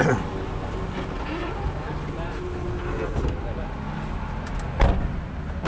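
Car engine idling with a steady low hum, with a few sharp knocks, one near the start and one near the end.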